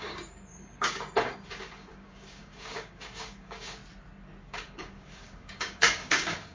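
Long-handled straw broom sweeping a tiled floor: a series of brisk swishing strokes, the loudest about five and a half seconds in, over a steady low hum.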